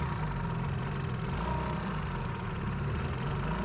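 Small outboard motor running steadily. The motor has been bogging down and stalling.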